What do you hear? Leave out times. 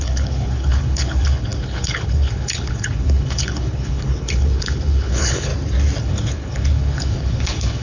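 A person chewing and biting food, with many short wet clicks and smacks from the mouth.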